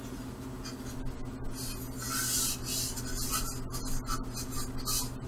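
Paper towel rubbing over a glass print bed in a run of scrubbing strokes that start about a second in, wiping off leftover glass cleaner, over a steady low hum.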